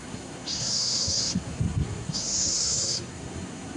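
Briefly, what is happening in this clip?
Golden-headed cisticola singing.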